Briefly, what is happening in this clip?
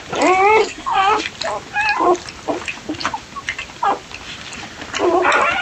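Newborn golden retriever puppies squealing and whimpering.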